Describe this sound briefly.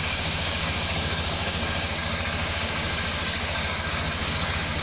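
Vertical bandsaw mill running steadily with a low, constant drone, its band blade cutting sengon wood.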